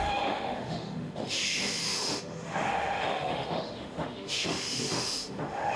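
A person doing forceful rhythmic deep breathing: a strong in-breath and a relaxed out-breath in turn, each a rush of air, about one full cycle every three seconds. This is the 'fire' breathing exercise, with forceful inhales and relaxed exhales.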